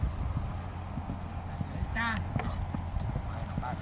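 Hoofbeats of a young grey horse cantering on a sand arena, a run of soft, quick thuds. A short, wavering voice call cuts in about two seconds in.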